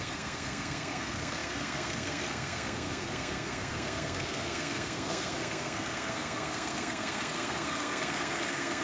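Many small moped and motorcycle engines running together as a column of riders comes closer and passes, with a higher-pitched engine drone building over the second half.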